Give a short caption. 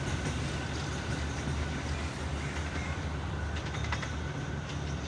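Diesel locomotive running with a steady low rumble, with a few faint clicks.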